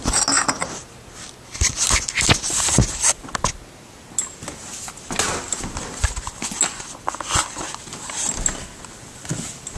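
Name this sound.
handling noise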